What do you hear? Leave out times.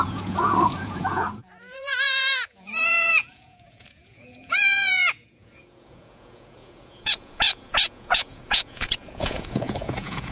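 A run of animal calls: three loud, wavering, bleat-like calls.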